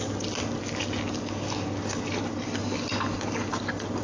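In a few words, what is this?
chewing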